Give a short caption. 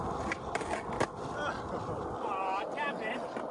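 Skateboard wheels rolling on a concrete path in a continuous rumble, with sharp clacks scattered throughout as the board's tail pops and the board lands and hits the concrete ledges.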